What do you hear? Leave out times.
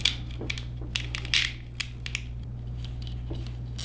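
Plastic crinkling and rustling as wires are worked by hand into a plastic cable-organizing tube, in irregular short crackly bursts.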